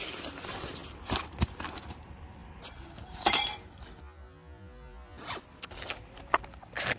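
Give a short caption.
A nylon camping carry bag being packed and zipped shut.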